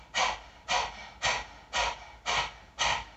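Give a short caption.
A woman doing the yogic dog-panting breath.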